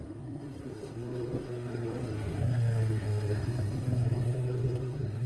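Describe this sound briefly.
A motor vehicle's engine swells up and slowly fades away as it passes by. A few light clicks and clinks come through as the guitar neck and its hardware are handled.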